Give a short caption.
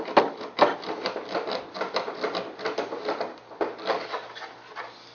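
Hands working inside an RC jet airframe: irregular rubbing and scraping with many small clicks and knocks.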